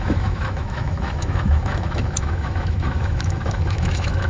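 A motorboat engine running steadily as a low rumble, with water noise around the kayak and a few faint clicks.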